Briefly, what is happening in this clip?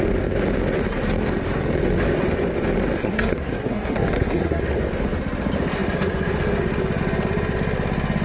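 Off-road go-kart's small engine running loud and close as the kart drives over rough dirt.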